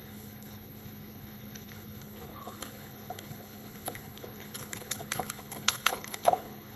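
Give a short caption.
Wire whisk beating eggs and milk in a glass bowl, its tines clicking against the glass.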